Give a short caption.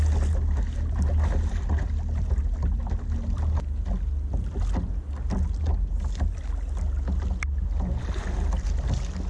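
A fishing kayak moving across the sea: water splashing and sloshing against the hull over a heavy low rumble of wind on the camera's microphone.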